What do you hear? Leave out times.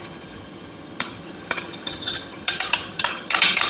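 A metal spoon clinking rapidly against a small glass bowl and a wire-mesh sieve, tapping cocoa powder through the sieve onto cake batter.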